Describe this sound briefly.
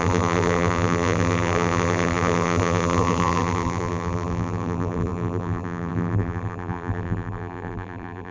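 Passenger coaches of an express train running through a station at speed: a loud, continuous rumble and clatter of wheels on rail.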